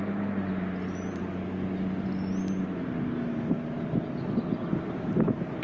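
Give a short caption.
Road traffic and a vehicle engine running.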